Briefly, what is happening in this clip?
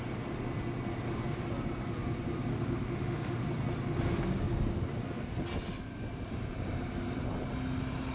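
Double-decker buses passing close by in street traffic, their engines running as they pull away, over a steady road-traffic hum.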